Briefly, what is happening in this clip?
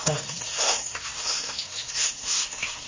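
Sliced zucchini, onion and peppers sizzling in a frying pan with irregular crackles, beside a pot of water at the boil. A few louder knocks and rustles come from handling a box of spaghetti.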